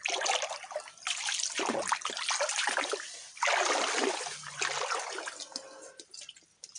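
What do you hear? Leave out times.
Water sloshing and splashing as a person wades through a shallow muddy stream, in three long surges.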